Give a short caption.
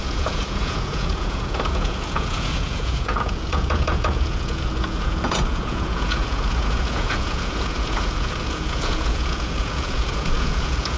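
Rice and sliced kabanos sausage sizzling steadily in a frying pan, with light scrapes of stirring.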